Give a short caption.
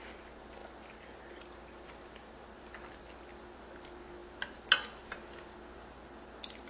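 Close-miked eating of instant ramen noodles with bacon bits: soft chewing and mouth sounds, with a few sharp clicks scattered through.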